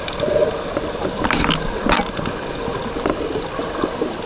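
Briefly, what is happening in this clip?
Muffled underwater sound picked up through a compact camera's waterproof housing: a steady watery hiss with short swells of sloshing now and then, and scattered sharp clicks and knocks.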